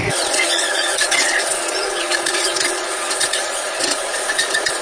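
Light clinks and scrapes of a stainless steel slotted spoon against steel bowls as blanched cauliflower florets are scooped out of their soaking water and dropped into another bowl, with water dripping off them.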